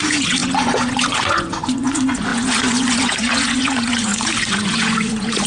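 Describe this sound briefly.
Water poured from a plastic scoop splashing and trickling over raw pig intestines in a plastic basket as a hand rubs them clean, in irregular splashes. A steady wavering tone runs beneath.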